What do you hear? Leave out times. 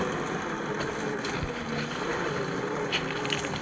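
1/10-scale Axial SCX10 III RC crawler's brushed 540 27T electric motor and gear drivetrain whining, its pitch rising and falling again and again with the throttle.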